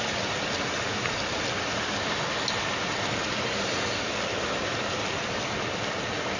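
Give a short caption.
Pork belly slices sizzling on a hot griddle pan over a portable gas stove, a steady frying hiss.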